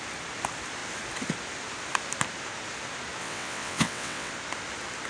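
Packing tape being cut with a knife and pulled off a stack of taped-together phone books: a few short sharp clicks and crackles of tape and paper over a steady hiss, the loudest about four seconds in.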